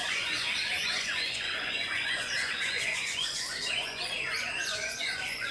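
Several caged white-rumped shamas (murai batu) singing at once: a dense, loud, unbroken tangle of rapid whistles and chattering phrases.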